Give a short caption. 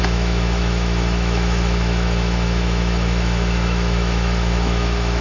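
Steady low room hum.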